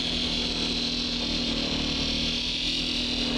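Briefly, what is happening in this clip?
Pillar drill spinning a sanding drum while glued catapult handle scales are pressed against it and sanded to shape: a steady motor hum under a loud, continuous sanding hiss.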